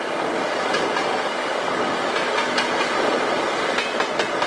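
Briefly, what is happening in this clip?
Narrow-gauge railway motor car running along the track: a steady rumble of motor and wheels on rail, with scattered sharp clicks as the wheels cross rail joints.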